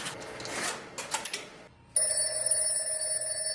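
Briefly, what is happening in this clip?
Electromechanical relays and crossbar switches of a No. 1 Crossbar office clicking and clattering in rapid irregular bursts as the repaired marker sets up a test call.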